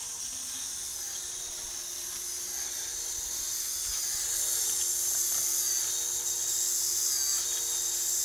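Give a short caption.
A small electric motor running steadily with a high-pitched whine over a steady lower hum.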